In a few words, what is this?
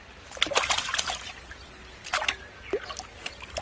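water splashing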